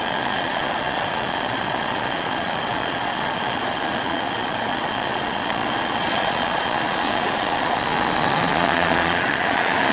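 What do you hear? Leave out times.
Fire engine's diesel engine running, growing louder as the rig pulls out and drives off.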